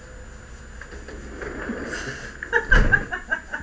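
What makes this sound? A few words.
click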